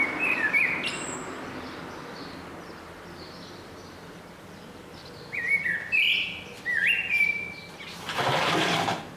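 Male common blackbird singing two short phrases of whistled notes, about half a second in and again around five and a half seconds in, the first ending in a high squeak. A brief rushing noise, about a second long, comes near the end.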